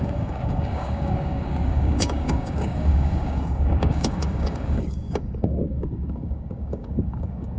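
Light plastic clicks and scrapes of a halogen headlight bulb being turned and pressed against its socket at the back of the headlight housing while it is worked into position. Under them runs a low steady rumble, with a broader hiss that drops away about five seconds in.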